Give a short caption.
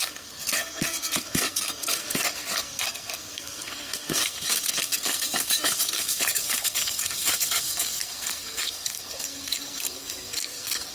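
Knife scraping the scales off a whole red fish on a wooden board.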